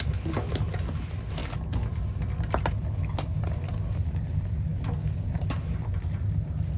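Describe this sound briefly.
Crab ramen cooking in a stainless-steel pot, over a steady low rumble.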